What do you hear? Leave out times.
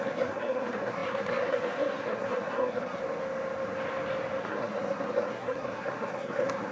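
Ice hockey rink sound: a steady hum with a constant tone under a hiss.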